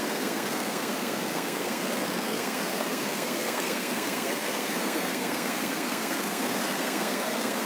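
Steady rushing noise of a fast-flowing river in flood, muddy water racing over its banks.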